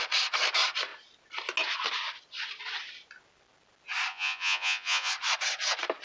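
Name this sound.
knife cutting foam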